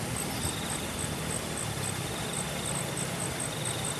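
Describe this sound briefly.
Insects chirping.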